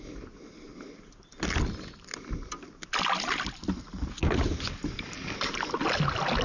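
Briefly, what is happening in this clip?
Knocks and bumps on a plastic Jackson fishing kayak's hull, with gear being handled and shifted in between.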